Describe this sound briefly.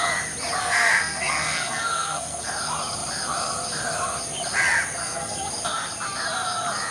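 Mixed calls and songs of several wild bird species at once: short repeated notes and chirps throughout.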